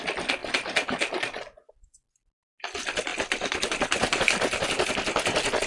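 G Fuel drink mix being shaken hard in a shaker cup: a rapid, even rattle of about ten strokes a second. It stops for about a second after nearly two seconds, then starts again.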